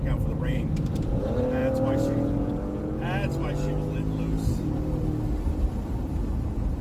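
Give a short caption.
Porsche sports car's engine and tyre noise heard from inside the cabin while driving slowly behind other cars.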